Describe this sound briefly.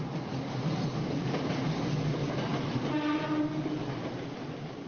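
Japanese electric commuter trains running through stations, wheels clattering on the rails.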